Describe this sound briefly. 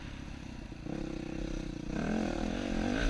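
Yamaha YZ250F dirt bike's four-stroke single-cylinder engine, heard from a helmet-mounted camera while riding a trail, repeatedly revving up through the gears and easing off. A few sharp knocks stand out over the engine.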